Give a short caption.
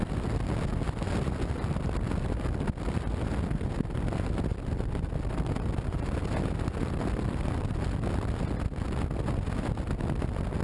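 Steady wind rush on a motorcycle-mounted camera's microphone, mixed with the motorcycle's engine and tyre noise on a wet road.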